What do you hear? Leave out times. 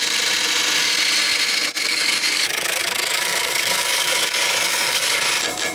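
A few sharp knocks.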